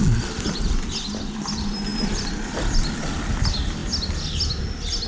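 Footsteps of a walker on a paved street, with small birds chirping repeatedly.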